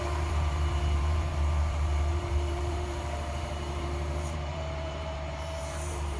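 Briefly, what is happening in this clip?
Engine of a 1990 International bucket truck running steadily, with a low hum and a faint steady whine, while the Reach-All's hydraulic boom raises the bucket.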